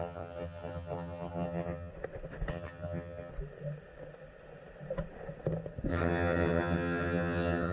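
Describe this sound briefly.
Underwater sound on a scuba diver's camera: scattered sharp clicks and crackles over a faint low hum.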